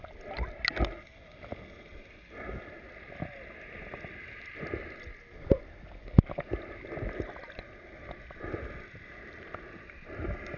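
Muffled underwater water noise heard through a GoPro's waterproof housing, with irregular knocks and two sharp clicks about five and a half and six and a half seconds in as a hand bumps the housing.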